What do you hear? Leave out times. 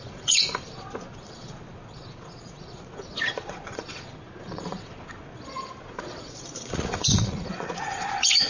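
Pet cockatiels and lovebirds in an aviary calling.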